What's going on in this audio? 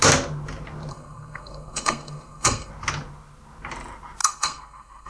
15 REWIND START
Recording of a Panasonic NV-J30HQ VCR.
cassette, loop, pack, recording, retro, tape, vcr, vhs